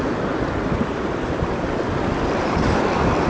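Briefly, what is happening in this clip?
Rough sea surf washing and breaking over shore rocks, a steady rushing noise, with wind on the microphone.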